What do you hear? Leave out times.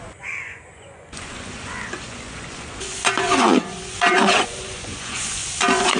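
A steel skimmer scrapes and knocks against a large metal pot as egg fried rice is stirred.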